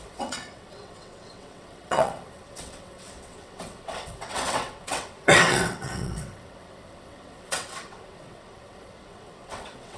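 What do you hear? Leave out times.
Kitchenware being handled: a series of separate clinks, clatters and knocks of metal pots and utensils.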